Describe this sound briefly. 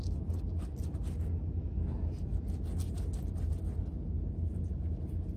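Knife scraping and cutting at a mullet on a plastic cutting board.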